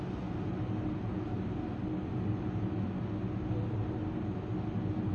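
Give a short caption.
BN T2000 low-floor tram running, heard from inside the passenger saloon: a steady rolling rumble with a steady hum from the traction equipment.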